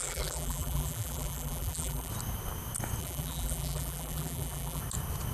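A short wet slurping bite into a slice of watermelon held in a plastic bag, at the start, then a steady low background rumble with a few faint clicks.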